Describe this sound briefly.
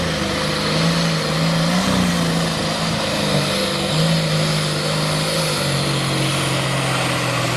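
Super stock pulling tractor's engine, first throbbing at a lumpy idle while hooked to the sled.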